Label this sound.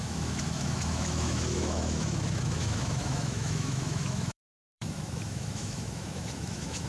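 vehicle engine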